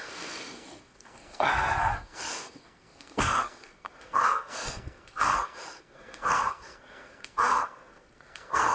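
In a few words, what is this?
breathing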